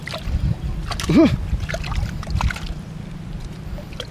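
Shallow water sloshing and splashing with light rustling and clicks as tilapia are picked out of a wet fishing net by hand. About one and a half seconds in, a brief voice sound that rises and falls in pitch.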